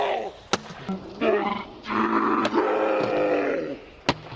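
A man's long, loud wordless yells, two drawn-out shouts with a short break between them, with three sharp clicks or knocks among them.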